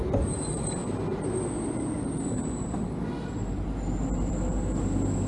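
Air hissing from a petrol-station tyre inflator hose as a Vespa S125 scooter's tyre is topped up. It is a thin, steady high whistle that sinks slowly in pitch, over a low rumble. Near the end there is a short, fast rattling buzz.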